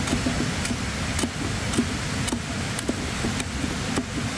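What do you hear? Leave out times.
Scattered sharp knocks and scrapes of a machete and hand saw working green bamboo, over a loud steady low rumble.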